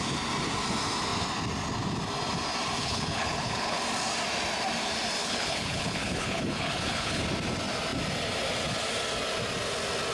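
Airbus A320neo's CFM LEAP-1A turbofan engines running at low thrust as the jet taxies, a steady rumble and hiss with faint steady tones and no change in power.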